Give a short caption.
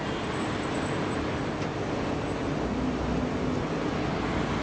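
Steady road traffic noise from a dense line of cars and a coach crawling along a busy city street.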